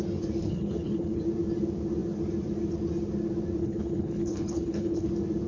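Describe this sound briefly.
Cabin noise inside an ICE 4 high-speed train on the move: a steady running rumble with a constant low hum.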